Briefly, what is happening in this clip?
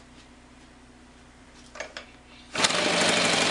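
Husqvarna 150BT leaf blower's two-stroke engine firing on fuel primed down the plug hole.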